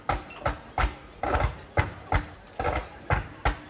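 Coopers' hammers beating on the hoops of oak barrels in a steady rhythm, about three sharp strikes a second.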